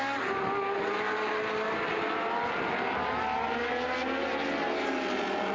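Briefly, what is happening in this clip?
Early-1980s Formula One cars with Ford-Cosworth V8 engines running hard on track. The engine note climbs through the revs and drops sharply at each upshift, several times over.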